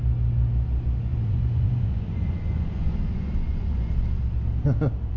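An engine running steadily, a loud low rumble with a fast even pulse. A faint high whine comes in briefly in the middle.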